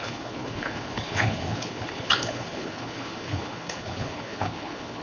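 English bulldog licking its lips and smacking its mouth after eating ice cream: a scattering of short, sharp mouth clicks and smacks, the sharpest a little past two seconds in.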